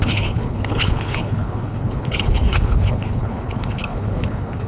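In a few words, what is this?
rabbit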